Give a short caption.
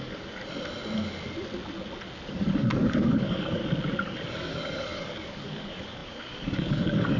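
Scuba diver breathing through a regulator underwater: a short hissing inhale.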